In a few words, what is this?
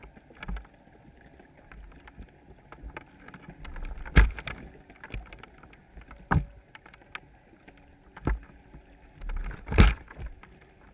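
camera housing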